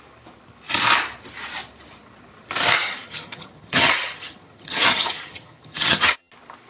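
Chef's knife cutting through a red onion and striking a wooden cutting board: about five separate, unhurried cuts, roughly a second apart.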